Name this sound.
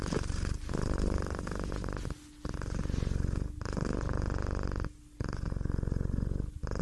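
cat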